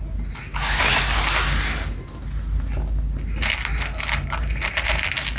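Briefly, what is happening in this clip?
A cat crunching dry kibble.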